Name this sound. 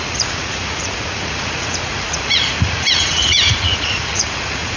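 rooster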